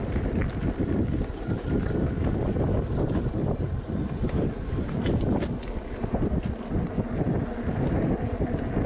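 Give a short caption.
Strong wind buffeting the microphone of a rider on a moving e-bike, a steady rumbling roar, with a few short knocks and rattles scattered through it.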